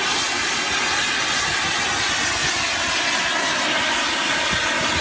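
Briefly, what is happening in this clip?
Jet aircraft engine roaring loud and steady during a flying display, its tone drifting slowly up and down as the aircraft moves past.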